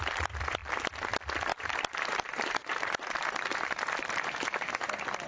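Small audience applauding, dense and steady throughout.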